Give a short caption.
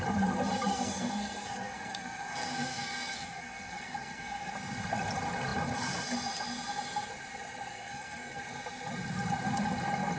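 Underwater scuba breathing through an open-circuit regulator.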